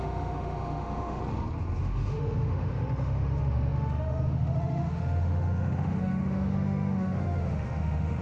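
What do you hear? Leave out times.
Single-deck bus with an MCV body, heard from inside the passenger saloon: a steady engine rumble throughout.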